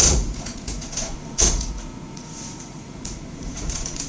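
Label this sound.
tapping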